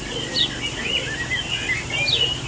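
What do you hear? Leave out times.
A caged flock of laying Coturnix quail chirping and calling: many short, quick chirps that slide up and down in pitch.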